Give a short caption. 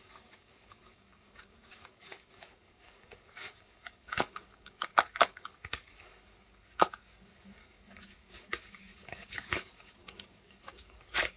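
Plastic cards sliding in and out of the pockets of a stiff vegetable-tanned leather card wallet as it is handled, with leather rubbing and short scrapes and clicks.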